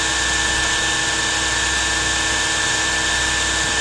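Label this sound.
machine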